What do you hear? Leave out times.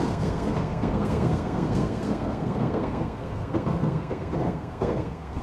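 Tram running on its rails: a steady, loud low rumble of wheels and running gear.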